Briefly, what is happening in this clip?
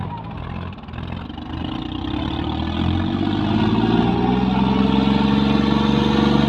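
Diesel tractor engines, a Swaraj 960 FE among them, revving hard under load as two coupled tractors pull against each other in a tug-of-war.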